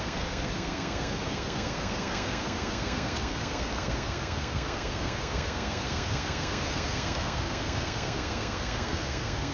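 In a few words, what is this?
waterfall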